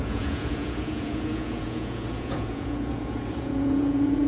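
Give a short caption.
Meitetsu 5000 series electric train standing with a steady low hum.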